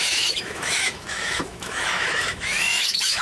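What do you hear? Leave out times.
A flock of African lovebirds chattering in long bursts of shrill, rapid chirps and squeaks, with quieter gaps between the bursts and wings fluttering now and then. There are a couple of short knocks.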